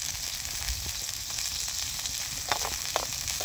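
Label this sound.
frying meat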